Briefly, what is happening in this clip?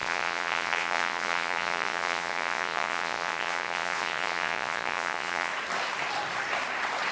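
Audience applauding steadily, a dense even clapping from a full hall.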